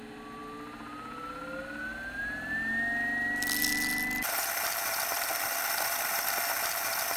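Timemore Sculptor 078 coffee grinder: a click as its start button is pressed, then the motor spinning up with a whine that rises steadily in pitch for about four seconds, with jet-engine vibes. Then coffee beans go into the running turbo burrs, and an even grinding noise takes over until near the end.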